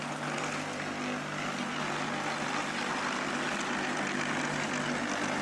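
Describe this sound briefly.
Electric lawnmower motor and spinning blade under a 3D-printed plastic deck, running steadily with a constant hum as the mower is pushed across grass.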